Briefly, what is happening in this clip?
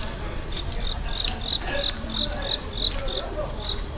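Insects calling: a steady high-pitched buzz.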